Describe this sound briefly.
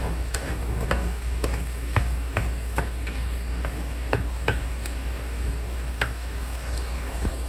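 Bitter melon and egg sizzling in a wok while wooden chopsticks stir them, clicking irregularly against the pan.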